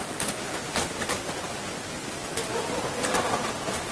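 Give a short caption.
Table tennis ball clicking off the bats and the table in a fast practice rally.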